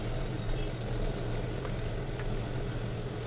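Steady low hum of kitchen room noise, with faint scattered ticks and soft handling sounds as raw fish fillets are coated on a plate.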